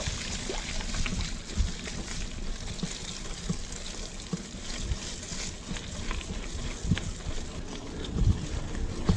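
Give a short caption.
Mountain bike tyres rolling through wet mud and puddles on a dirt track, with scattered clicks and rattles from the bike.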